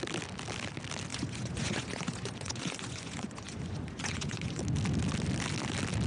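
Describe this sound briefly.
Footsteps crunching through deep fresh snow, a dense, irregular crackle, with a low rumble of wind on the microphone swelling at times.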